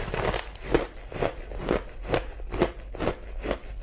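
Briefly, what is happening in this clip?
Close-miked crunching of ice chunks coated in matcha and milk powder, being bitten and chewed: a dense run of sharp cracking crunches with little pause.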